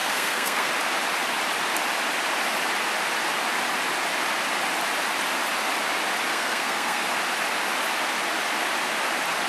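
Steady, even rushing noise with no rise or fall, like flowing water, with a few faint ticks over it.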